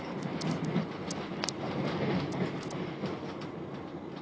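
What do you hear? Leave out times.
Interior sound of a c2c Class 357 Electrostar electric train running slowly: a steady low rumble of wheels on rail.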